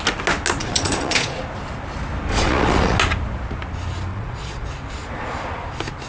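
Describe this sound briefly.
Plastic pry tools clicking and snapping against a laptop's display lid and bezel as the LCD panel is pried loose. The sharp clicks are irregular.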